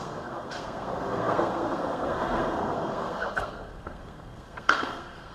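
Skateboard wheels rolling across a concrete floor, swelling and then fading, with one sharp clack about four and a half seconds in.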